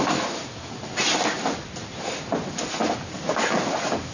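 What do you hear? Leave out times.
A Spanish Water Dog digging and nosing into blankets and a sheet in a whelping box: irregular bursts of rustling and scratching fabric. This is a bitch's nesting behaviour as she prepares her bed for giving birth.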